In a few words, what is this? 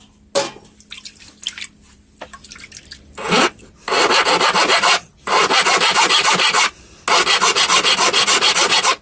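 file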